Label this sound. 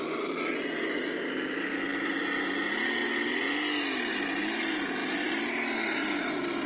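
RC car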